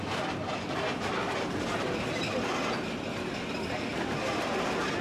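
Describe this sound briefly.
Passenger train rolling along, heard from aboard: a steady rumble of steel wheels on the track with irregular clicking and clacking over the rail joints.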